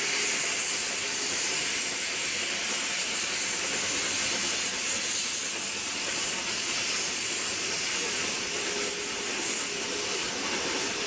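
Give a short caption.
Two Shay geared steam locomotives double-heading a long, heavy passenger train upgrade: a steady hiss of steam over the running noise of the train.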